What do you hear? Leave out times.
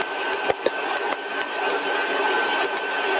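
Axial compressor test rig running steadily at 80% of design speed: a rushing airflow noise with a steady high-pitched whine on top.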